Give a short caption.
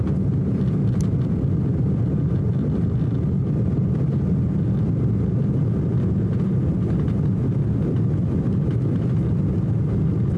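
Steady rumble inside the cabin of an Embraer E190 airliner taxiing, its two General Electric CF34-10E turbofans at low thrust. There is no spool-up.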